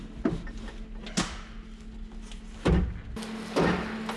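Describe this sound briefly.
Hand tools and metal parts clicking, clinking and knocking as an excavator's operator seat is unbolted and taken out.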